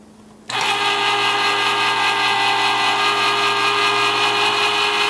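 Electric countertop can opener starting about half a second in and running with a steady whine. It turns a food can as its blade cuts around the lid.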